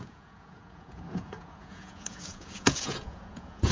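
A black plastic oil drain pan being handled and set down on a plastic milk crate: faint rubbing and a short knock about three seconds in, then a loud plastic clunk and scrape near the end as the pan lands on the crate.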